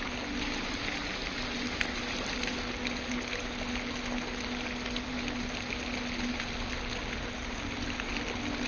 Paris, Square Alban Satragne, the fountain